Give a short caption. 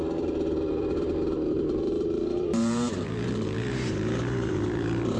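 Enduro motorcycle engine close to the microphone.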